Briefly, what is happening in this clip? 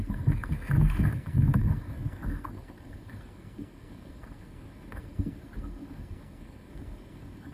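Double-bladed kayak paddle dipping into the water stroke after stroke, with splashing and small knocks against the kayak.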